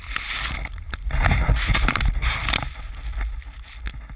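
Snowboard riding through deep powder: a rushing, hissing noise of the board and flying snow with wind buffeting the camera microphone, swelling loudest about a second in as the camera is buried in the spray. Scattered sharp clicks sound through it.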